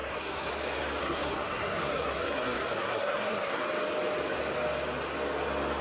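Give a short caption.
Dyson Ball Total Clean (DC55) upright vacuum cleaner running continuously as it is pushed back and forth over carpet. Its drone swells and eases a little with the strokes.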